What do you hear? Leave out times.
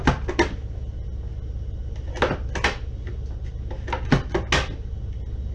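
Plastic hand vegetable slicer clacking as boiled eggs are pushed across its blades with the plastic food holder to dice them.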